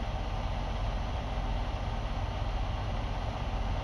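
Steady low engine rumble under an even fan hiss inside a truck's sleeper cab: an idling engine with the cab's climate fan running.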